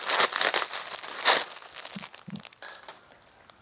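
Plastic bubble-wrap packaging crinkling and rustling as it is handled and pulled off a packaged raincoat. The rustles come in irregular bursts, loudest in the first couple of seconds, then thin out.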